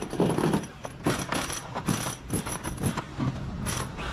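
Thin white plastic roof tiles being handled and fitted over one another on the battens: a run of irregular clattering knocks and scrapes, several a second.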